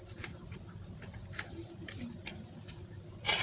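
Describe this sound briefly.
Metal spoon tapping and clinking against a glass jar as pickle is spooned in: light scattered clicks.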